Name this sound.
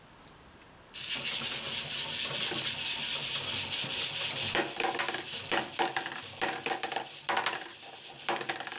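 marble lift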